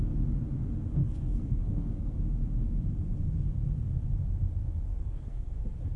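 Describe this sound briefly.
Cabin noise inside a Volvo XC40 B3 on a wet road.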